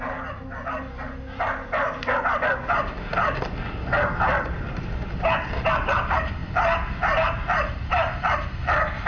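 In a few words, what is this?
dog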